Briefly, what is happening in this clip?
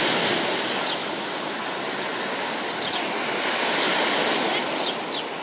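Black Sea surf breaking on a sandy beach.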